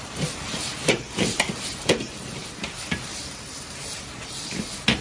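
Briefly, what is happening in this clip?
Metal ladle clanking and scraping against a wok as a large batch of spaghetti is stir-fried, over a steady sizzle and the rush of the wok burner.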